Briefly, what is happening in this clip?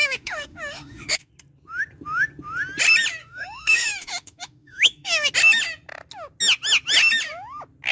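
Male Indian ringneck parakeet chattering in repeated bursts of quick, high calls, with short pauses between bursts.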